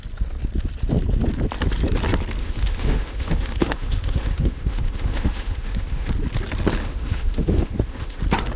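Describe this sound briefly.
Yeti SB6c mountain bike riding down a rocky dirt singletrack.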